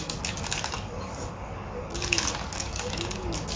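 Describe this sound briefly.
Paper cake cases crinkling and rustling with scattered soft clicks as sticky, honey-soaked griwech pastries are handled and rearranged in a glass bowl.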